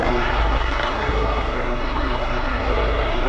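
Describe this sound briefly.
Eurocopter EC135 helicopter hovering low and air-taxiing, its rotors and twin turbine engines running with a steady, continuous noise.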